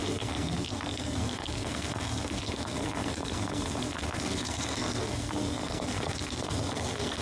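Karaage (batter-coated chicken pieces) deep-frying in oil in a small aluminium mess tin: a steady sizzle with frequent small crackling pops.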